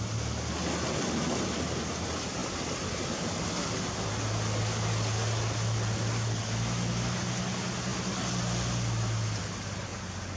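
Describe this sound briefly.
Off-road vehicle driving through floodwater: the engine runs under load while water rushes and splashes around the wheels.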